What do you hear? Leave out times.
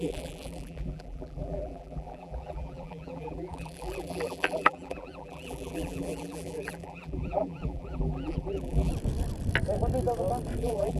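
A baitcasting fishing reel being cranked in as a fish is brought up, its gears whirring, over a steady low rumble, with faint voices in the background.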